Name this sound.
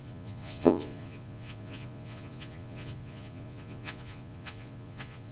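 screwdriver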